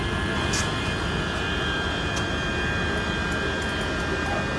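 Electric multiple unit train rolling slowly past on the rails, with a steady electric whine over a low wheel rumble and a few faint clicks.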